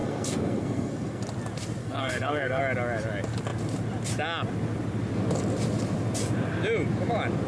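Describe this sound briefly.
Beach ambience: a steady rush of wind and surf.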